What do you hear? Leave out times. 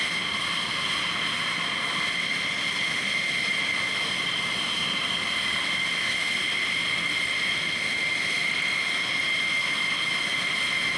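F-16 fighter's jet engine running at ground idle: a steady high-pitched whine, two strong tones over a rushing noise.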